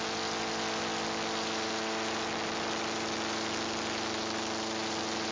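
Ship's horn sounding one long, steady, deep blast that holds at a single pitch and cuts off abruptly at the end, over a steady hiss.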